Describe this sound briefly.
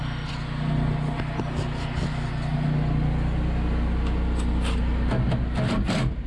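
A steady, low engine drone runs throughout.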